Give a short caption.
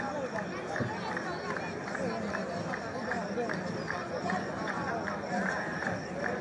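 Voices of spectators and players around a kabaddi court, a steady mix of talk and calls with many quick short taps throughout.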